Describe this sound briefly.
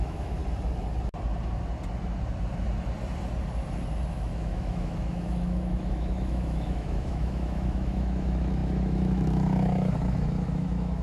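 Engine and road noise of an elf minibus heard inside its cabin while driving, a steady low rumble.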